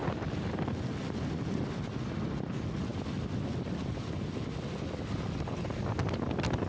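Wind rushing over the microphone past an open window of a moving car, mixed with steady road noise on a wet highway. A couple of short knocks about six seconds in.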